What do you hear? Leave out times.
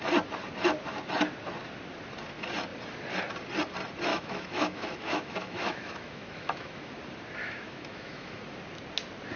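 Bow saw cutting through a felled tree trunk in rhythmic back-and-forth strokes.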